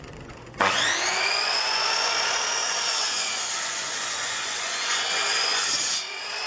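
Electric mitre saw starting up about half a second in, its motor whine rising as the blade spins up, then running steadily at speed while the blade is brought down to trim the end of a pine board square. The motor sound dips slightly near the end and then cuts off suddenly.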